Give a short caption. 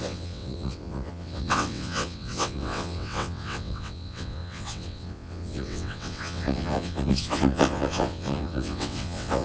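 Raccoon paddling and pawing in the shallow water of a plastic kiddie pool.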